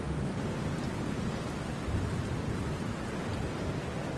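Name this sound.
rainstorm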